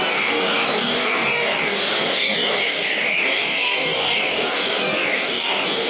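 Many caged songbirds, trinca-ferros (green-winged saltators) among them, singing at once: a dense, overlapping chorus of quick whistled notes that never lets up.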